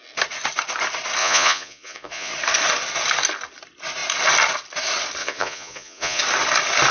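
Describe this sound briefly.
Hand crank and scraper of a 1994 Tyco Doctor Dreadful Ice Scream Machine being turned, scraping frozen ice cream out of the bowl. A few light plastic clicks come first.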